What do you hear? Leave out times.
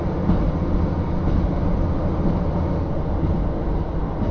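Running sound heard inside a KiHa 40 1700-series diesel railcar underway: a steady diesel engine drone over wheel and rail noise, with a few brief clicks.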